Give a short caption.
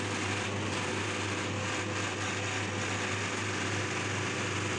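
Diesel injection pump test bench running, its drive turning an inline multi-cylinder fuel injection pump: a steady mechanical running sound with a constant hum and a faint steady tone above it.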